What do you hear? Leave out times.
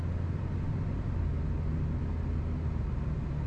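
A car being driven along a road: a steady low rumble of engine and tyres, with a few sharp clicks scattered through it.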